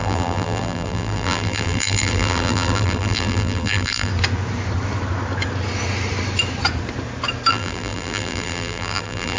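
Steel wrench and injector-puller tools clinking against the injector hold-downs and valve train of a Cummins cylinder head: a handful of sharp, separate metal clinks spread through, over a steady low hum.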